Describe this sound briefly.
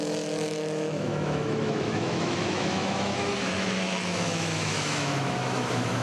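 Vintage racing motorcycles passing one after another through a bend. Each engine's pitch rises and falls as it revs and goes by, and several bikes follow in succession.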